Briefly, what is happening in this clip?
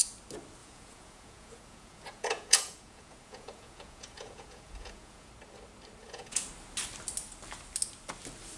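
Irregular metallic clicks and knocks as an ignition coil is fitted to its bracket and its clamp screw is done up with a hand tool.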